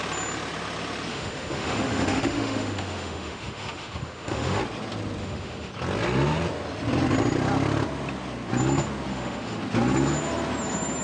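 Isuzu light truck's engine running and revved in several short rising bursts in the second half. The truck is showing worrying signs of fatigue and soon refuses to move.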